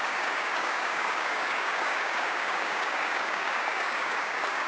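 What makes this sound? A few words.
applause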